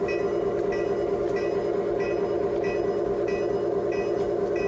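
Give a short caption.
Simulated diesel locomotive sound from an MRC Symphony 77 model railroad sound system.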